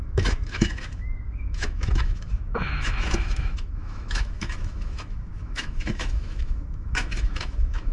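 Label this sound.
shovel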